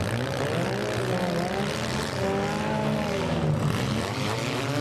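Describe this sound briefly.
Several four-cylinder demolition derby cars revving and running at once, their engine pitches rising and falling over one another.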